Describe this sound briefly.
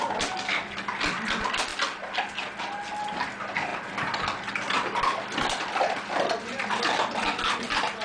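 Dogs eating ice cubes off a tile floor: dense, irregular crunching and clicking of ice and claws on tile.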